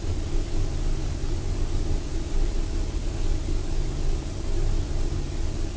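Steady low background rumble of room tone, with no speech.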